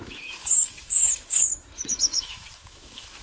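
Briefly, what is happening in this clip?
Bare hands squeezing and pulling sticky raw minced meat on an enamel plate, making soft wet squelches, with birds chirping at times.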